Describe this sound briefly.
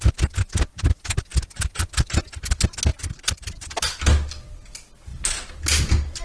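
Keycaps being pulled one after another off a Tecware Phantom mechanical keyboard with a keycap puller: a fast, irregular run of plastic clicks and clacks as each cap pops off its switch stem.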